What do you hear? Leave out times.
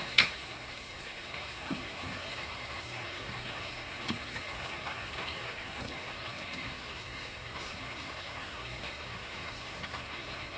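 Breaded chicken frying in hot oil in an electric deep fryer: a steady sizzle that grows a little louder part way through. Several sharp metallic clicks of tongs knocking against the fryer's wire basket.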